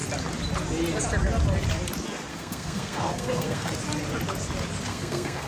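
Street ambience of passers-by talking and footsteps on the paved path, with a brief low rumble about a second in, the loudest moment.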